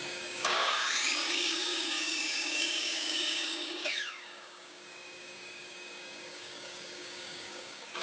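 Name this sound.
miter saw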